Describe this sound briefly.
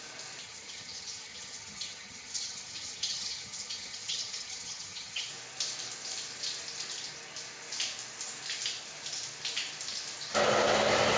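Shower water running, a steady hiss with irregular splashes.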